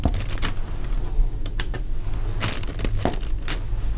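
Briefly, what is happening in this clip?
Irregular crinkling and small clicks of diamond-painting work: plastic being handled and resin drills pressed onto the adhesive canvas.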